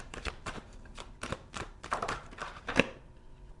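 Tarot deck being shuffled by hand: a quick run of crisp card clicks and slaps, about three or four a second, with soft rustling between them.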